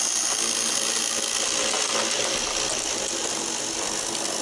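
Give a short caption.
N-scale model train running past on its track, with the motor and wheels making a continuous mechanical running noise.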